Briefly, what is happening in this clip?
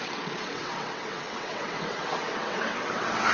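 Road traffic of cars and motorcycles passing, a steady rush of engines and tyres.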